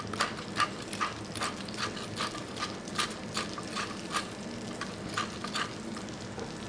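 Hand-turned pepper mill grinding peppercorns over a frying pan: a quick run of crunching clicks, several a second, that stops about five and a half seconds in, over the steady sizzle of meat frying in butter.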